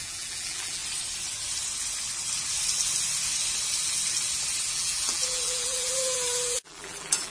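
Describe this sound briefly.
Chicken frying in hot oil and onion masala in a cooking pot, with a steady sizzle.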